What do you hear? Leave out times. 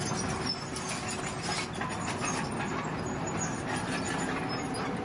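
Bulldozer's diesel engine running steadily under work, with frequent metallic clanks and scraping over it.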